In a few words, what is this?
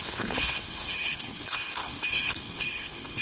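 drone beeper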